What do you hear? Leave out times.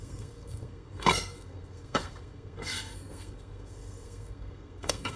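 Kitchen knife knocking and scraping on a bamboo cutting board as boiled pork is cut into small cubes and pushed off the board into a pan.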